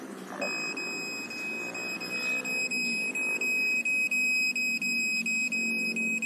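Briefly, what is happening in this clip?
Satlink WS-6933 satellite finder meter beeping in a rapid, near-continuous high tone, its audible signal that the dish is locked onto the satellite with strong signal quality.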